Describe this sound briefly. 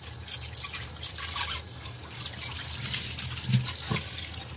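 Tap water running into a steel pot in a stainless steel sink while hands rub and rinse soaked dried sea cucumbers, with splashing and drips.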